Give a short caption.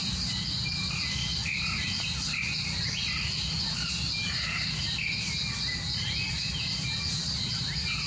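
Forest ambience: insects trilling steadily, with scattered short bird chirps over it and a steady low rumble underneath.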